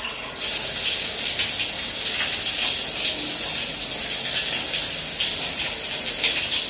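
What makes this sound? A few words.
shower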